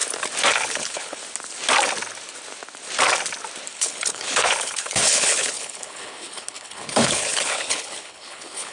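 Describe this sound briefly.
Double-bit axe chopping into poplar wood.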